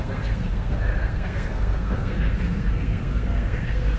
Silverstone Circuit, Towcester, UK - british motorcycle grand prix 2021 ... moto three ...
moto three qualifying one ... wellington straight ... dpa 4060s to Zoom H5 ...